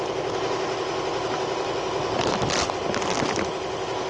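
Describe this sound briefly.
Motor of a spray-painting rig running steadily.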